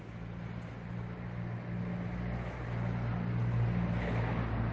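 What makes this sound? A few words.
engine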